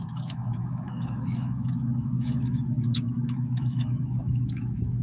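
Steady low hum inside a parked car's cabin, with scattered small clicks and smacks of someone chewing french fries.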